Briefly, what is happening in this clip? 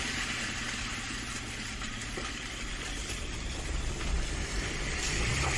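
Toyota FJ Cruiser's 4.0 L V6 running at low revs while crawling a muddy dirt trail, its note rising and falling with the throttle.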